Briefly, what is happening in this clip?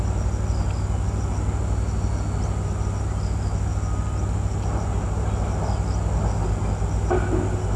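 Steady high-pitched trilling of crickets or other insects, over a low steady hum, with a handful of soft clicks scattered through.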